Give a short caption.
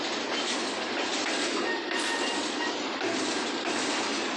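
Freight train wagons rolling past: a steady rolling noise of steel wheels on rail.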